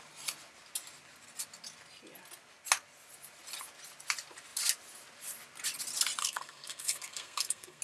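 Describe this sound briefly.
Scissors cutting through a sheet of paper: a series of faint, irregular snips.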